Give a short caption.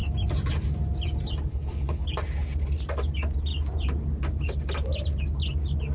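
Young white broiler chickens making short peeping calls and clucks, with scattered sharp clicks and a steady low hum underneath.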